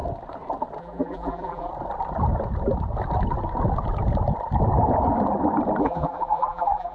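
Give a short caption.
Muffled underwater sound through a GoPro's waterproof housing while freediving over a coral reef: a steady hiss scattered with many sharp clicks.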